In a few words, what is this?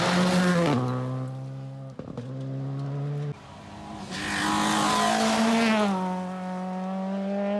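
rally car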